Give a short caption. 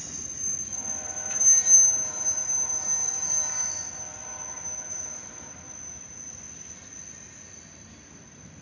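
Freight cars rolling past on steel wheels.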